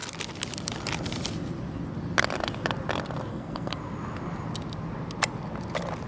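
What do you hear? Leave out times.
Sharp plastic clicks and rattles from red plastic fishing tackle being handled, over a steady low outdoor rumble.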